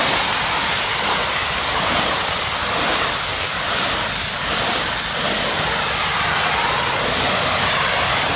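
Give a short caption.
Hot high-pressure washer jet spraying a brick wall to strip off spray-paint graffiti.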